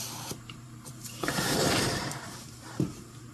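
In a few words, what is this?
plastic wrap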